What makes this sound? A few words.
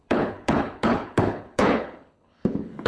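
hammer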